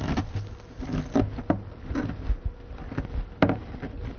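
Shredded, salted cabbage being pressed down repeatedly in a plastic container with a hand tool: soft, irregular squishing strokes, about three a second. The pressing works the juice out of the wilting cabbage for sauerkraut.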